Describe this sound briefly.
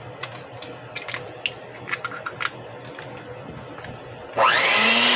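A few sharp knocks and clicks.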